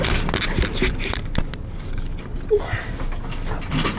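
Trading-card boxes and wrapping being handled: a quick run of sharp clicks and taps in the first two seconds, then quieter handling noise.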